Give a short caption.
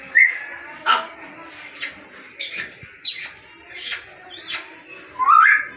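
African grey parrot calling. It gives several short rising whistles.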